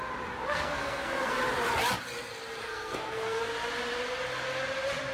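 Ferrari 458 Italia's flat-plane V8 with an Fi Exhaust, howling at high revs as the car passes close about one and a half seconds in, its pitch dropping sharply as it goes by, then pulling away with the engine note rising again.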